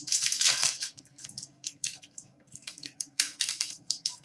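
A hockey card pack's wrapper crinkling and tearing as it is opened by hand, in a run of short crackles with a longer one in the first second and another burst a little past three seconds in.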